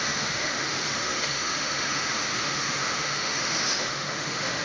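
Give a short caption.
Multi-spindle automatic bar lathe running steadily while it machines parts, a continuous mechanical running noise with coolant splashing over the tooling.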